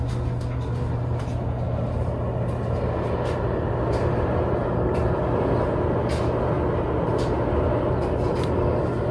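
Warm exhaust air rushing steadily out of a GE GFD55ESSNWW dryer's exterior vent hood while the dryer runs its drying cycle, over a low steady hum.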